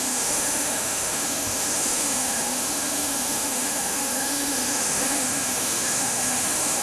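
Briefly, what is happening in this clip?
Homemade bandsaw mill running, its band blade sawing lengthwise through an elm log: a steady machine drone with the hiss of the cut.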